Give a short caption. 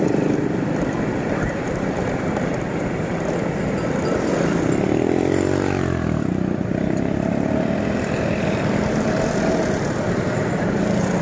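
Riding a motorcycle through town traffic: the bike's engine running steadily under road and wind noise.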